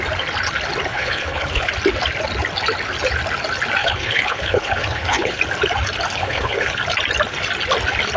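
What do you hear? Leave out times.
Shallow creek trickling and splashing over rocks: a steady rush of running water with many small splashes.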